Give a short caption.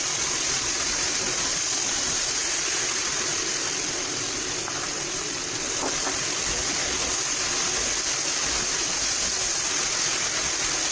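Vegetables frying in a cast-iron casserole pot as they are stirred, a steady high hiss of sizzling.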